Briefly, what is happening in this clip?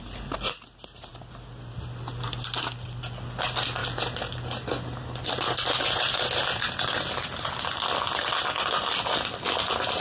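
Foil wrapper of a trading card pack crinkling and tearing as it is opened and handled, in irregular bursts of crackling.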